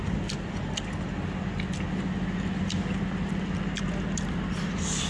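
Chopsticks clicking now and then against ceramic plates and bowls during a meal: a handful of sharp, separate clicks over a steady low hum.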